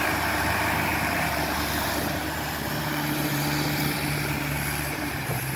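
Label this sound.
tractor engine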